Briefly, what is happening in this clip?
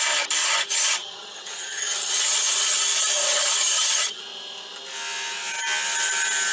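Hollowing tool cutting inside an algarrobo colorado vase blank spinning on a wood lathe: a loud rasping scrape in several runs.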